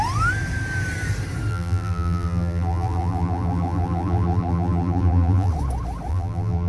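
Police siren, first a single wail that rises and then slowly falls, switching about two and a half seconds in to a fast yelp of rising chirps, about four or five a second. It is heard from inside a following car, over the low rumble of that car's engine and tyres.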